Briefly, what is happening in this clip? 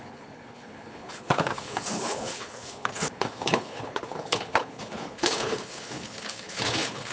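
Metal baking pans, trays and utensils clattering and clinking in bakery work, in irregular clusters of sharp knocks.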